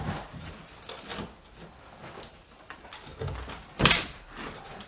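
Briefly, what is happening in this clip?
Old mobile-home subfloor being pried up with a pry bar and claw hammer: a run of cracks, crunches and squeaks as the boards break apart and nails pull out.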